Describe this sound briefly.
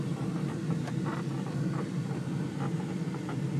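Pickup truck driving slowly over a rough dirt pasture track, heard from inside the cab: a steady engine and tyre rumble with a few light knocks and rattles.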